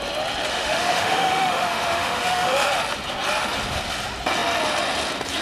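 Electric motor and gearbox whine of children's battery-powered ride-on toy vehicles driving, a steady tone that wavers up and down in pitch and drops out briefly twice.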